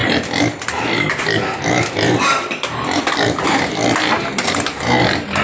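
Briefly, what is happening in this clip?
A litter of piglets grunting in their pen, many short calls overlapping without a break.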